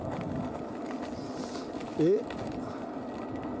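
Steady rolling noise of an electric unicycle ridden along an asphalt lane, with one short spoken word about halfway through.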